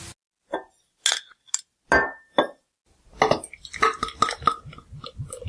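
Glass beer bottles clinking as they are handled: a few separate clinks, one ringing briefly, then a quicker run of small clinks and knocks in the second half.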